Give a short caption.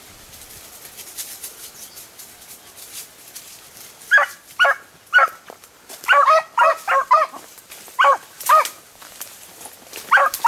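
Beagles baying on a rabbit's trail.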